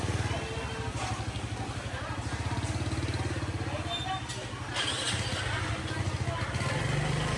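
Small motorcycle engine running close by with a steady, rapid pulse, its pitch rising near the end as it is revved, over the chatter of voices.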